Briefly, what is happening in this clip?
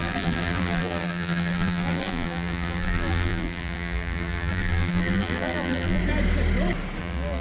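Diesel engine of a backhoe loader running.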